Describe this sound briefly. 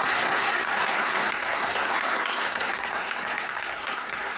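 Audience applauding, many hands clapping at once.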